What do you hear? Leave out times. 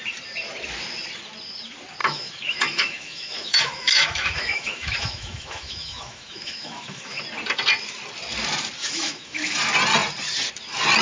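Metal clinks of a ring spanner working the blade-adjusting nuts on a chaff cutter's cutter wheel, with a faint regular ticking.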